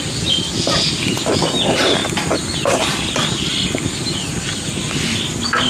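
A steel spoon stirring and pressing a thick rice-flour dough around a metal pot, giving irregular scrapes and clicks against the pot. The loudest clicks come a little past halfway and near the end.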